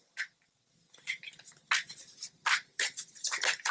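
Tarot cards being shuffled and handled: a run of quick flicks and light slaps of card against card. It starts about a second in and grows busier toward the end.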